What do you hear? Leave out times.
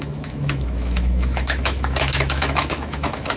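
Paper and packing material rustling and crinkling in a cardboard shipping box as a card is pressed down onto crinkle-cut paper shred and bubble wrap, with many light clicks and taps.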